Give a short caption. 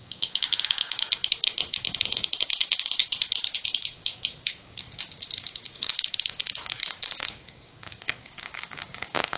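Fast, dense rattling of small hard objects in two long spells, with sparser clicks in between and after. Just before it come a short sip through a water bottle's straw and a sharp click.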